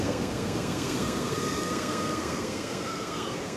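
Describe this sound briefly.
Sea surf: waves breaking and washing in over shoreline rocks.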